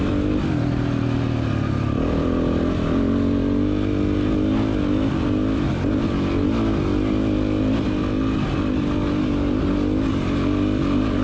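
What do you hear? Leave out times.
Race quad's engine running hard, its pitch rising and falling repeatedly as the throttle is worked and gears change.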